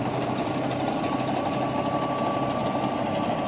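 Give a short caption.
Al Ghazi tractor's diesel engine running steadily while working a wheat reaper, gradually growing louder.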